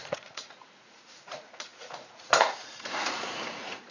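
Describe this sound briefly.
A metal computer tower case being handled and turned around on a desk: scattered clicks and knocks.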